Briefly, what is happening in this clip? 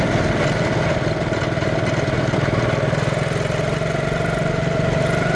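Quarter midget race car's engine running steadily, heard from on board the car. Its pitch rises and falls slightly a few times as the car circles the track.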